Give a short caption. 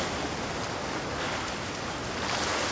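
Rough inlet water.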